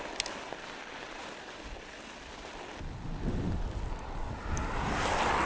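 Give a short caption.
Wind buffeting the microphone of a fatbike rider riding through snow in a blizzard.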